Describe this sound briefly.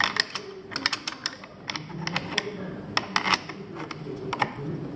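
Irregular clusters of small, sharp plastic clicks and rattles as a winch switch housing is handled and pressed into place on an ATV handlebar.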